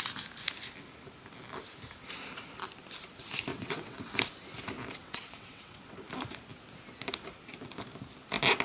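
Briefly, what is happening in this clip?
Origami paper rustling and crinkling as it is folded and creased by hand: scattered faint crackles and scrapes.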